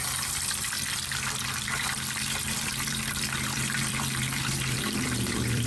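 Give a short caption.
Red snapper pieces sizzling in hot cooking oil in a pan.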